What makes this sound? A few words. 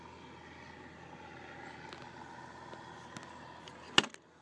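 knock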